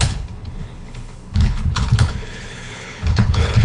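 Computer keyboard typing in three short bursts of keystrokes, with pauses of about a second between them.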